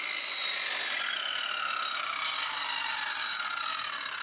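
Makita circular saw running free with no cut, its motor whine falling steadily in pitch and fading as it spins down after the trigger is released. The saw is being run to check that the refitted blade turns true without wobbling.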